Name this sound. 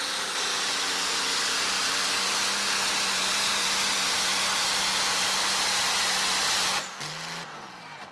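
tractor engine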